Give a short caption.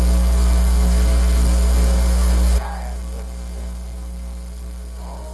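Loud, steady electrical mains hum with a buzzy stack of overtones in the microphone and sound-system feed.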